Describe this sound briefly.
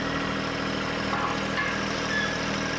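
John Deere 1025R compact tractor's three-cylinder diesel engine running steadily.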